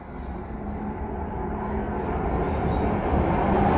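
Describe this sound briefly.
A passing train.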